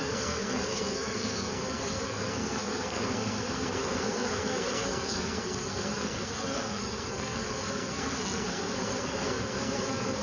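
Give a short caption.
Honey bees buzzing at the entrance of a nucleus hive: a steady hum of many bees. Now and then a single bee passes close, its buzz rising and falling in pitch.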